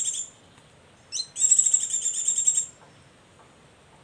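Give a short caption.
White-eye (pleci) call played as a lure for bird trapping.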